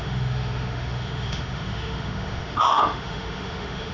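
A steady low hum, with one short, loud, harsh cry about three seconds in.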